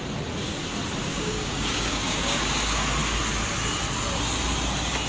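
Steady outdoor hiss of rain and wet-road traffic, with a vehicle passing on the wet road from about two seconds in, swelling to a low rumble and fading near the end.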